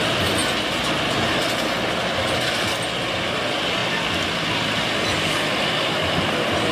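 Diesel engine of a John Deere utility tractor running steadily at low speed as it drives by slowly, along with a steady hiss.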